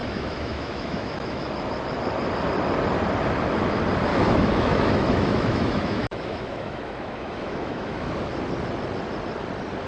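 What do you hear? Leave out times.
Ocean surf on a pebble shore with wind on an outdoor camera's microphone.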